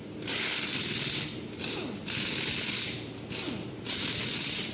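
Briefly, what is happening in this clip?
Pneumatic impact wrench tightening a wheel's lug nuts.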